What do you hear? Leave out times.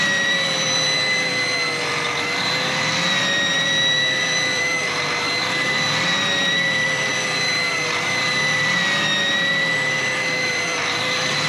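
John Deere 7230R's six-cylinder diesel engine running with a steady, high-pitched turbo whistle over the engine note, its pitch wavering slightly. The mechanic traces the whistle to an exhaust leak at the number four exhaust port on the manifold, which he thinks is the likely cause rather than a failed turbo.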